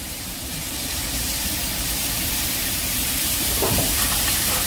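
Slices of beef sizzling as they grill on a hot surface: a steady frying hiss that slowly grows louder, with a couple of light taps near the end.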